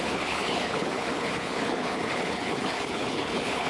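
Fishing boat's engine and deck machinery running steadily under a dense, even rushing hiss, with no separate knocks.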